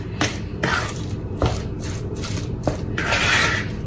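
A fork stirring a thick mix of cream cheese, chopped dill pickle and ham in a bowl: several sharp clicks as the fork knocks the bowl, and one longer scrape near the end.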